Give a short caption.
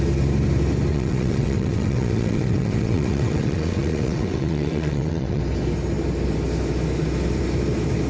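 Steady engine drone and road noise heard from inside the cab of a truck cruising along the highway.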